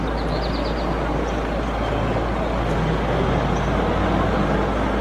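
Steady outdoor background noise of indistinct voices and a vehicle engine running, whose low hum is clearest in the middle. About half a second in there is a short, rapid high-pitched trill.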